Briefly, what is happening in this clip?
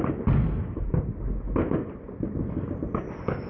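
Aerial firework shells bursting in a dense, continuous barrage: overlapping bangs and crackling.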